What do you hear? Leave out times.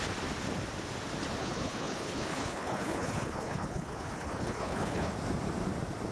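Sea surf breaking and washing up onto a beach, a continuous rushing of foaming waves, with wind buffeting the microphone.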